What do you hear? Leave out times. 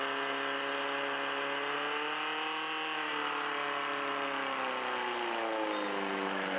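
Portable fire pump engine running at high speed, pumping water through the hose lines during a fire-sport attack.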